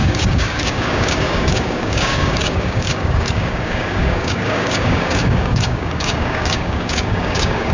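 A 1997 Doppelmayr quad chairlift's rope grip and hanger running through the lift structure: a steady mechanical rumble with sharp, even clicks about twice a second that stop near the end.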